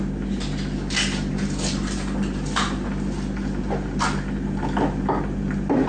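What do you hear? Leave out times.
Dishes and kitchen utensils clinking and knocking as things are put away: a scattered string of short clatters.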